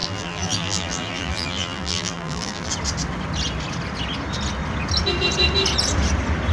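Caged lovebirds and budgerigars chirping and twittering: many short, high chirps overlapping, with a few longer, buzzier calls a little past halfway.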